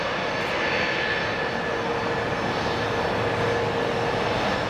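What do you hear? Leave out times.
Boeing 737 jet engines running at low taxi thrust: a steady whine, with thin held tones over a broad rumble.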